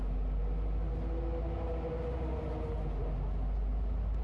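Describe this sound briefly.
Cabin noise inside a Neobus Mega BRT bus under way: a steady low engine drone and road rumble.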